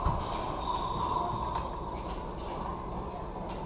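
Racquetball rally sounds in an enclosed, echoing court: one sharp smack of the ball being struck or hitting a wall just after the start, then a few light ticks and a brief high sneaker squeak on the hardwood floor, over a steady low rumble.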